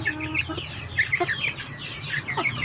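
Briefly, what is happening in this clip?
A flock of chickens clucking as they peck at feed, with many quick, sharp taps of beaks on the ground and on an open hand.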